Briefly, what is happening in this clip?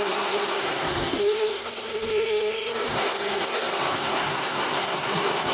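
Goblin Aquavac 620 canister vacuum, fitted with a Vax motor, running loud with a steady whine while sucking shredded paper up its hose in repeated rushes, the whine rising slightly during some of them.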